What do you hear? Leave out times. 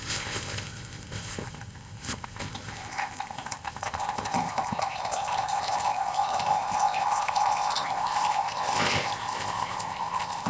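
Fluid draining from a Kubota tractor in a thin stream into a plastic tub already holding fluid.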